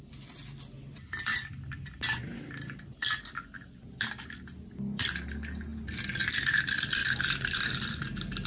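Ice cubes dropped one at a time into a glass mug, five sharp clinks about a second apart. Then a metal spoon stirs the ice, making a fast, steady run of clinking against the glass near the end.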